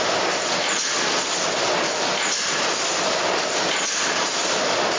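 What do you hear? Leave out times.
Smart Weigh horizontal pouch packing machine running: a steady clatter of rapid mechanical clicks.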